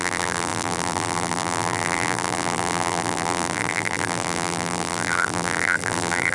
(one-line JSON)
{"title": "Orange Grove by Çıralı Mezarlığı, Turkey - Portakal Ağacı Korusu", "date": "2018-12-21 23:36:00", "description": "Recorded with a Sound Devices MixPre-3 and a pair of DPA4060s", "latitude": "36.41", "longitude": "30.47", "altitude": "1", "timezone": "Europe/Istanbul"}